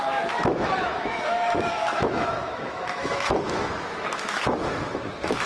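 Four sharp smacks about a second and a half apart, a wrestler's blows landing on his downed opponent's back in the ring, over shouting from the crowd.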